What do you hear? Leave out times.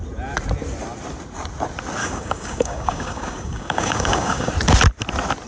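Close handling noise: rustling with several sharp knocks.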